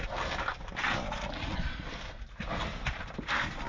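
Gravel crunching in irregular scuffs and steps as a person moves about and crouches down on it.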